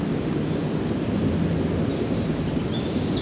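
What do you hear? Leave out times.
Garden ambience: a low rushing background noise that swells and eases, under a faint steady high insect trill.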